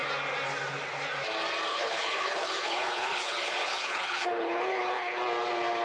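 Two-stroke racing outboard engines on hydroplanes running at speed, a loud steady high-pitched drone. The engine note changes abruptly twice as the sound jumps from one boat to another.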